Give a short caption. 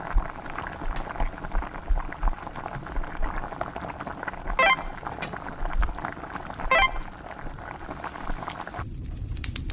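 Instant noodles bubbling and crackling as they simmer in a shallow steel pan of water.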